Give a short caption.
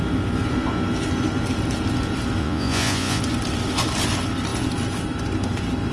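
Steady hum of commercial bakery machinery, with several tones held throughout under a low rumble. Occasional light knocks and clatters break in.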